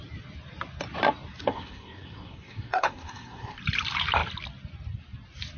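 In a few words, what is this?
pouring water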